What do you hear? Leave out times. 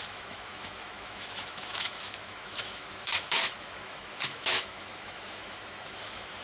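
Hands rubbing and handling thermocol (polystyrene foam) pieces.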